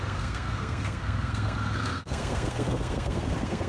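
Street traffic: a steady low engine rumble of passing vehicles. About two seconds in it cuts off abruptly and is replaced by a rough, irregular crackling noise that grows louder.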